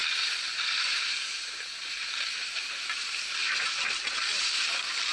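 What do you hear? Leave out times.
Skis scraping and carving on hard-packed snow, with wind rushing over the microphone.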